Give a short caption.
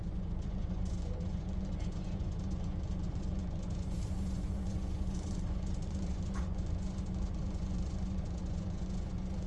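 Scania N94 double-decker bus's diesel engine heard from the upper deck while under way.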